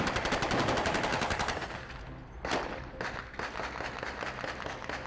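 Automatic gunfire: a long, rapid burst of shots, then a single louder bang a little under three seconds in, followed by further shots in quick succession.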